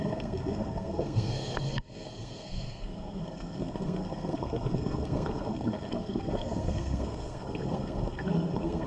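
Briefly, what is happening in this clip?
Underwater sound of a scuba diver breathing through a regulator.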